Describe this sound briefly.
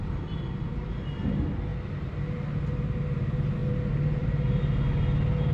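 Street traffic with a motor vehicle's engine running close by.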